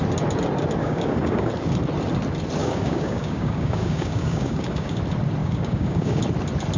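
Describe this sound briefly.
Wind buffeting the microphone in a steady low rumble over the wash of choppy water around a boat under way.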